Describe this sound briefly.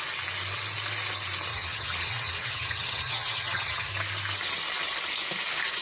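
Chicken breasts frying in shallow oil in a nonstick pan: a steady sizzle, with metal tongs working the pieces.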